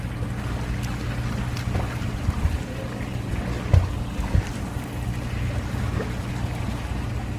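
Swimming pool water lapping and sloshing steadily as people swim, with a few faint splashes about three and a half seconds in and a steady low hum underneath.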